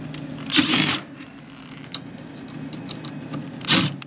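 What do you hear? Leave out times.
Cordless Milwaukee impact driver backing out the sheet-metal panel screws of a mini-split outdoor unit in several short bursts, among strings of sharp clicks as the worn-out bit tip slips in the screw heads.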